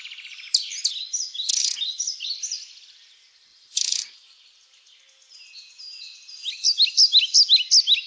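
Small birds chirping and trilling in quick, high notes, with a run of about six loud, falling chirps near the end.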